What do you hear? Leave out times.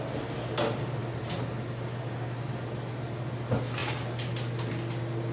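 A white plastic trash bag is handled and lifted out of a kitchen bin: a few light clicks.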